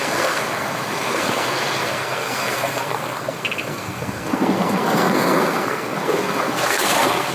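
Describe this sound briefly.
Small waves lapping and breaking on a sandy shore of a calm sea, with several soft surges of wash.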